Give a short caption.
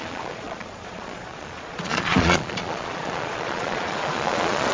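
Ocean waves washing against a wooden sailing ship in slow swells.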